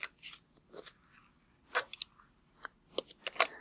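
Metal binder clips being snapped onto the edges of a clear plastic two-piece ball mold: a scattered series of short, sharp clicks, in several clusters as each clip goes on.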